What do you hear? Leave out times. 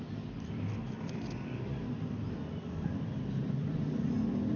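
Low steady rumble of an engine running nearby, slowly growing louder, with faint scattered clicks of gritty potting mix being scooped into a pot.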